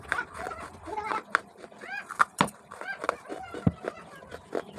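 Close-miked chewing of chunks of baked red clay, with sharp, irregular crunches. A few short clucking calls, like a hen's, sound in the background, about two and three seconds in.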